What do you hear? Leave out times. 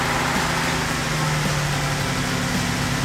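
2013 Jeep Wrangler's 3.6-litre Pentastar V6 idling steadily just after being started.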